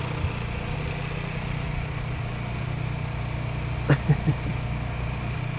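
A steady low hum, like a motor running, with three short sounds close together about four seconds in.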